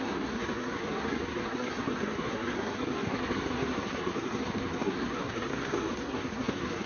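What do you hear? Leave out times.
Construction machinery engine running steadily and evenly, the machines that mix and haul concrete for a roof-slab pour.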